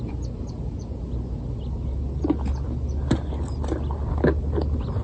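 Scattered light clicks and crunches from about halfway through, the strongest two about a second apart, as a plastic gas can is handled after refuelling a string trimmer and feet shift on gravel, over a low steady rumble.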